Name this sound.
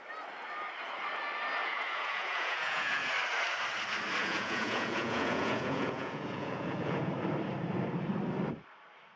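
jet aircraft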